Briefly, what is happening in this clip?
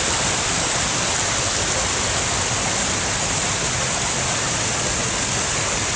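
Man-made waterfall pouring down a rock wall.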